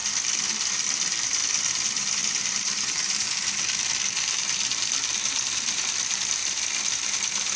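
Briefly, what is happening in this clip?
The geared mechanism of a homemade model combine harvester running steadily, a continuous high-pitched whine from its small motors and gears.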